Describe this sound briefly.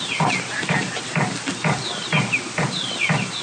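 West Highland white terrier digging in loose soil.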